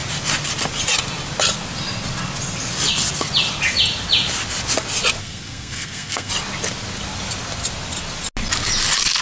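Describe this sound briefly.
Knife cutting food on a thick wooden chopping board: irregular knocks of the blade on the wood and crisp slicing as limes, an onion and chillies are cut, over a low steady hum.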